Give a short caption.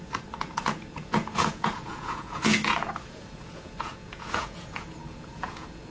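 Hard plastic blister packaging being handled and cut open with a snap-off blade cutter: scattered clicks, taps and crackles of the plastic.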